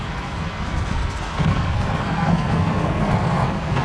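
Heavy rain falling on a clear plastic umbrella overhead and on wet pavement, a steady hiss. From about one and a half seconds in, a car on the wet road adds a low rumble.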